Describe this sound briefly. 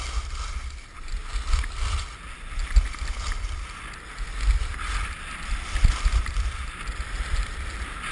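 Wind buffeting an action camera's microphone during a fast ski run, with a steady rushing hiss of skis running over packed snow.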